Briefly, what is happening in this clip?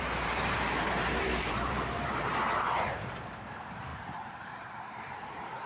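Semi-trailer truck with a curtainsider trailer driving past close by.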